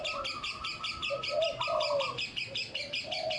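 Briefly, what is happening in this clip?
Caged doves cooing, a zebra dove (perkutut) among them: short bubbling coo phrases repeat again and again, with several birds calling in turn.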